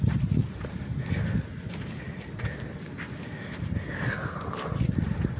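Bicycle ridden over a sandy path: a continuous run of irregular low knocks and rattles from the bike as it rolls over bumps.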